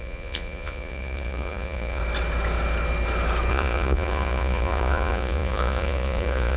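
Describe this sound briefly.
Balsamic vinegar simmering in a skillet on a gas burner as it reduces and thickens.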